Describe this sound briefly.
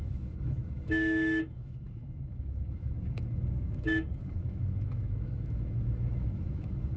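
Low, steady road and engine rumble of a Maruti WagonR with a three-cylinder petrol engine on a test drive.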